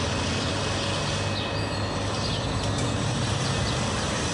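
Southern Class 377 Electrostar electric multiple unit standing at the platform, its onboard equipment humming steadily, with a few faint bird chirps.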